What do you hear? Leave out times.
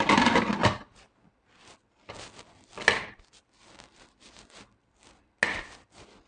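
Stainless-steel pressure cooker lid being fitted onto the pot and twisted shut: metal scrapes and clanks of lid against rim and handles.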